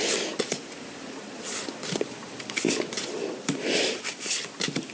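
Pokémon trading cards being handled and slid over one another on a table: faint scattered clicks and a few short, soft swishes.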